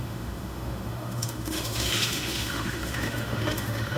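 Rice being washed in a small steel pot in a stainless-steel sink: water sloshing as a hand swishes the grains, then the cloudy rinse water poured off into the sink, louder from about one and a half seconds in.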